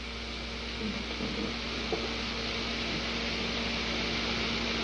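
Foam spraying from an air-and-water foamer's hose nozzle: a steady hiss that grows gradually louder, over a steady low hum.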